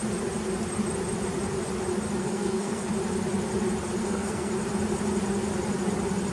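A honey bee colony in an opened hive box humming steadily, a dense, even buzz of many bees.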